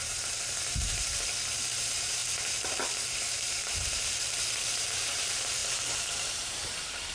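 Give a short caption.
Pork belly slices, seasoned with white pepper and salt, sizzling as they fry in a hot nonstick frying pan. The sizzle starts as the slices go into the pan. A few light clicks come from tongs in the pan.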